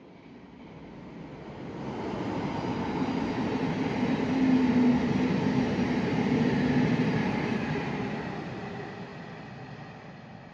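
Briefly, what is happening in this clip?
Electric multiple-unit passenger train passing through the station without stopping.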